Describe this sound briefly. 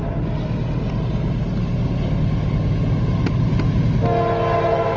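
Norfolk Southern diesel locomotives sound the horn as they approach with a loaded coal train: a long blast, a short one and another long one, over a growing engine rumble.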